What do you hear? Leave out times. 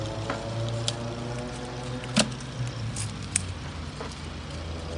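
Sharp snaps of sorrel (roselle) stems being cut with a knife, about seven scattered clicks, over a steady low motor hum.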